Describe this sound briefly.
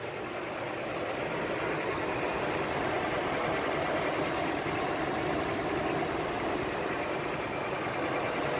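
Toyota Fortuner's V6 engine idling steadily, heard up close at the front drive belt and pulleys with a freshly fitted belt running and no squeal.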